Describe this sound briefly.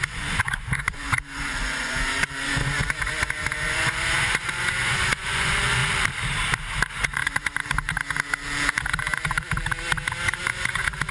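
A 125cc single-cylinder two-stroke kart engine under hard acceleration. Its pitch climbs steadily through each straight and drops sharply for the braking zones, several times over. Heavy wind buffeting on the helmet-mounted microphone runs underneath.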